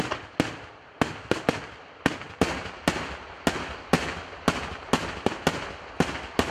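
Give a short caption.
Daytime fireworks display.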